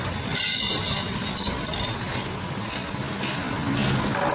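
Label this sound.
spatula and wok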